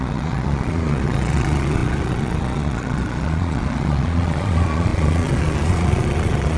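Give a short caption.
Go-kart engines running steadily as karts drive around the track, a continuous small-engine drone.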